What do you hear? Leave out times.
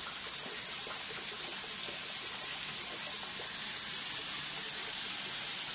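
Water running from the spout of a shrine purification fountain (temizuya) into its basin, a steady trickling splash.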